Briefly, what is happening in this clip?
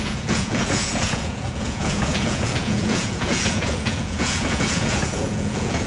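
Train passing close by, its wheels clattering over the rail joints in a continuous run of clicks and clunks over a steady rumble.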